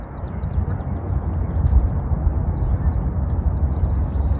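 Wind buffeting a phone microphone with a steady low rumble, with faint bird chirps in the background.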